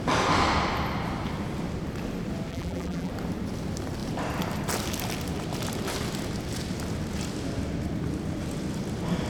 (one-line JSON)
{"title": "Messe Berlin, Halle7", "date": "2010-06-11 17:00:00", "description": "Berlin Messe, hall 7, hallway, steps, elevators, ambience", "latitude": "52.50", "longitude": "13.27", "altitude": "58", "timezone": "Europe/Berlin"}